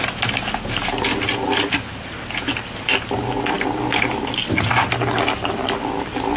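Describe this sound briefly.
Kittens eating wet cat food from a plastic bowl: many quick chewing and smacking clicks.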